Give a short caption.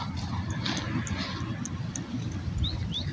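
Dogs at play, making short scattered noises over a steady low rumble.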